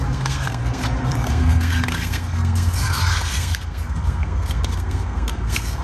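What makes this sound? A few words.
paper pages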